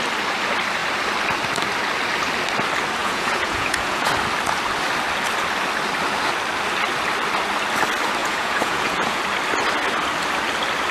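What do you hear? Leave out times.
Steady rushing of a small creek.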